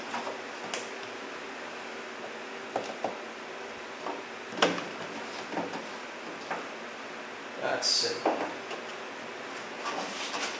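Irregular plastic clicks and knocks as a truck's plastic cowl panel is handled and its push pins are pressed into their holes, with a brief hiss about eight seconds in.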